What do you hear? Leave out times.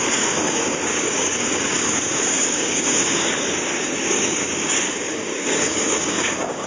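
Double-stack intermodal container train rolling past: the steady rolling noise of its well cars' wheels on the rails.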